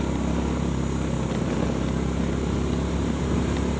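Motorcycle engine running at an even, steady pitch while riding along, under a steady rush of wind and road noise.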